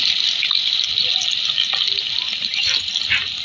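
New potatoes frying in hot oil in an earthen kadai: a steady sizzle scattered with small pops and crackles, growing fainter toward the end.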